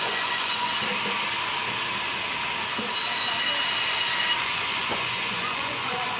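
Large vertical sawmill band saw running steadily while its blade rips lengthwise through a small green log. The sound is a continuous hiss with a thin, steady high whine.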